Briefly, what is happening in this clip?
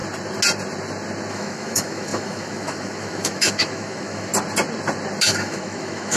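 Irregular sharp clicks and knocks, about twenty of them, scattered over a steady hiss and hum.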